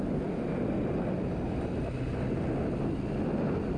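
Motorcycle running at a steady cruising speed of about 45 km/h, its engine mixed with wind noise on the microphone.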